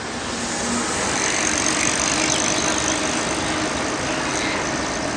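Road traffic: a steady hiss of passing cars that swells about half a second in and eases off near the end.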